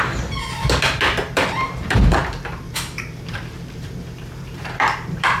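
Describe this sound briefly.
Irregular plastic knocks and clatters of a baby banging a toy and slapping the tray of a plastic activity walker.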